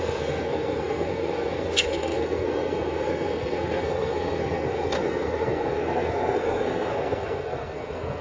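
Steady mechanical running noise, like machinery at work, with two sharp clicks about one and a half and four and a half seconds in.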